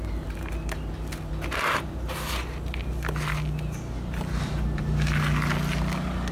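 Gloved hand stirring and rubbing dry, crumbly soil in a plastic basin: irregular gritty scraping and crunching, loudest about one and a half seconds in.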